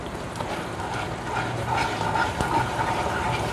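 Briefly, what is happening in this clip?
Spatula stirring ground spices into a wet onion paste in a nonstick frying pan.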